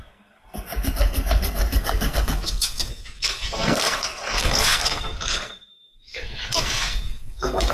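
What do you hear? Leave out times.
Rubbing and scraping from handling a wooden board and a tape measure on a workbench, with a low rumble underneath and two short gaps of silence.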